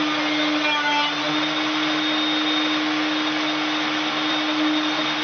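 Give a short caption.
A workshop machine's electric motor running steadily, a loud vacuum-like rushing with a steady hum, dipping briefly a few times.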